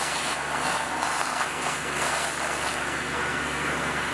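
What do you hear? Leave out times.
A fire engine's engine running steadily.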